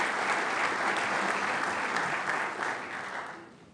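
Audience applauding, a dense steady patter of many hands clapping that fades away over the last second.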